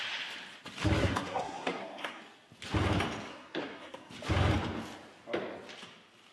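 Polaris XC700 snowmobile's two-stroke engine being pull-started with its recoil rope: three hard pulls about a second and a half apart, with a fourth beginning at the end. Each pull spins the engine briefly without it catching.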